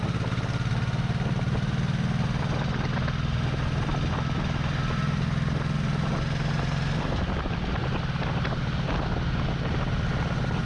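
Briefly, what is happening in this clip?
2006 Honda Shadow Sabre's 1100 cc V-twin engine running steadily at cruising speed, heard from the rider's seat.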